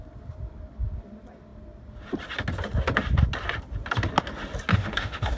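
A dog lunging at and biting a padded bite sleeve on a wooden table, starting about two seconds in: a sudden, dense scuffle of thuds, clawing and knocks that runs on to the end.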